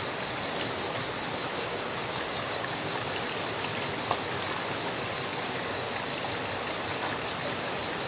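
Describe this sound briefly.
Insects trilling steadily in a fast-pulsing high note over an even, steady hiss, with a few faint knocks.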